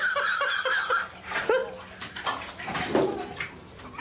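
Bathwater splashing and sloshing in a full bathtub, in uneven bursts.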